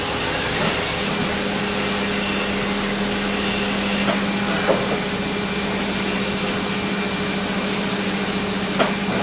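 Haas CNC mill machining a billet aluminum engine block under flood coolant: a steady hiss of coolant spray with a low steady hum of the cutting spindle that comes in about a second in. A few sharp ticks sound over it.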